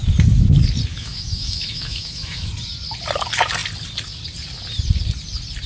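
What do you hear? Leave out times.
Hands working in shallow wet mud: squelches, sloshes and drips.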